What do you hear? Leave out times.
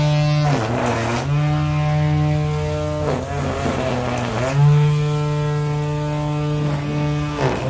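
Battery-powered string trimmer with an auto-feed line head.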